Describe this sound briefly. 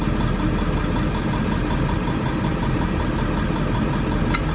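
Camper van engine idling, heard from inside the cabin.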